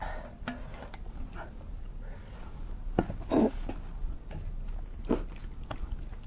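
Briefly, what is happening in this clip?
Chopsticks stirring and mixing saucy noodles in a glass bowl, with scattered light clicks and knocks against the bowl.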